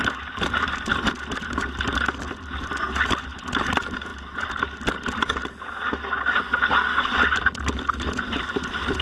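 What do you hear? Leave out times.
Mountain bike ridden over a rough forest trail, heard from a camera on the bike or rider: steady wind rumble on the microphone, with frequent knocks and rattles as the bike jolts over bumps.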